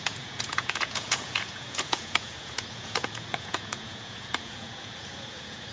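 Quick, irregular crackling clicks of dry leaf litter as monkeys move about on the forest floor. The clicks come in a cluster and die away near the end.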